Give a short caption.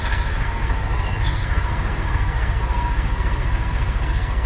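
Class 73 electro-diesel locomotive running on its diesel engine as it slowly hauls a rake of goods wagons: a steady low rumble with a thin constant whine.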